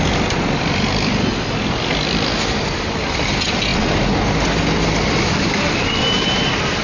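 River boat engine running steadily under way, with water rushing along the hull. A couple of short knocks come midway and a brief high whistle tone about six seconds in.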